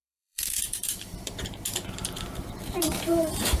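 Hands handling a cardboard box: a quick run of sharp clicks and taps about half a second in, then scattered faint clicks.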